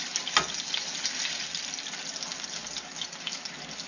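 Small mangrove snapper pieces sizzling and crackling in oil in a nonstick frying pan, with a slotted spatula scraping in the pan as pieces are lifted out and one sharp tap about half a second in.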